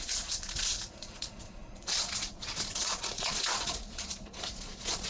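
Foil wrapper of a Panini Totally Certified hockey card pack being torn open and crinkled by hand, in irregular rustling bursts that are loudest in the middle.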